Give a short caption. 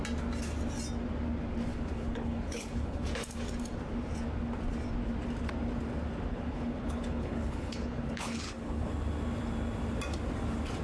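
Metal spoon clinking and scraping against a copper sauté pan and stainless steel ring moulds as food is spooned onto plates, in scattered clinks. Under it runs a steady low machine hum.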